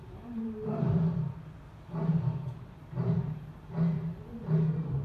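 Asian lion roaring: a longer roar followed by a run of short, deep roars about one a second, coming closer together and shorter toward the end, as at the close of a roaring bout.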